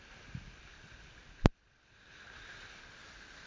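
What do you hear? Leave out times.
Steady rush of wind and water along a sailboat under way.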